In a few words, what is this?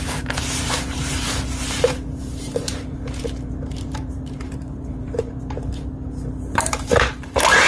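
mixer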